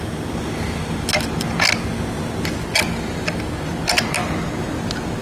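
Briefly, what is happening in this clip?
Irregular small metallic clicks and ticks of needle-nose pliers and a soldering gun tip working the wires on the ignition condenser's terminal of a Kawasaki snowmobile engine's stator as the condenser is unsoldered.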